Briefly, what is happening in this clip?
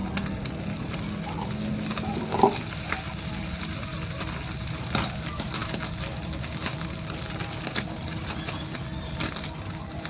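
Hilsa roe frying in oil in a pan: a steady sizzle with scattered sharp crackles and pops from the hot oil.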